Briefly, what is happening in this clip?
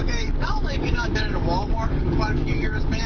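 Steady engine and road drone inside a moving car's cabin, with indistinct voice-like sounds over it.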